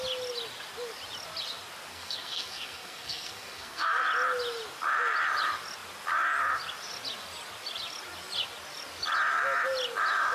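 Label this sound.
rook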